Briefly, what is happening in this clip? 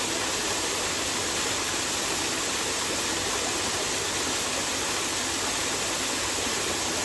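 Waterfall splashing into a pool: a steady, even rush of falling water.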